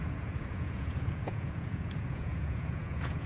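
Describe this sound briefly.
Crickets chirping steadily at night, a high pulsing chirr in two pitches, over a low rumble. A few faint clicks.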